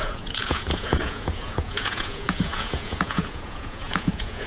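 A person chewing a small snack close to the microphone: a run of small, irregular crunching clicks.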